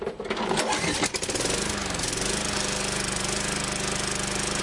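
Craftsman push mower's single-cylinder four-stroke Tecumseh engine starting on a primed pull, running unevenly for a second or two, then settling into a steady run. This is the final test start after an oil change.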